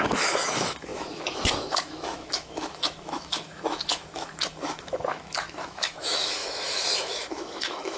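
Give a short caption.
Close-up eating sounds of pork belly and rice being chewed: rapid wet clicks and lip smacks throughout.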